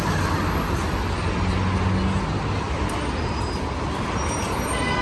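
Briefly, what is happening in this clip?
Steady city street traffic: a continuous low rumble of passing cars and buses.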